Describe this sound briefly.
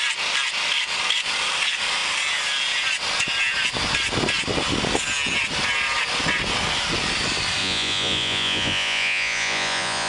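Handheld power grinder trimming a cow's hoof, a steady high-pitched grinding and sawing noise as the disc cuts into the horn.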